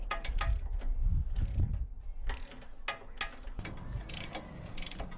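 Hand socket ratchet clicking in quick runs of strokes, with short pauses between runs, as a sway bar link nut is tightened.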